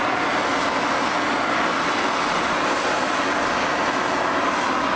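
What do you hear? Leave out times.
A handheld butane torch burning with a steady hiss as its flame is played over pine tabletop slats to char them.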